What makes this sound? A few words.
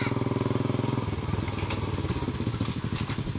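motorcycle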